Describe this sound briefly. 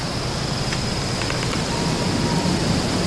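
Nature ambience: a steady, high, insect-like trill over a low rumbling noise bed, with a few faint ticks.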